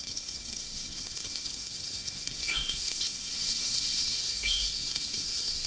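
Slices of Spam and Vienna sausages frying in a cast-iron grill pan over a gas burner: a steady sizzle.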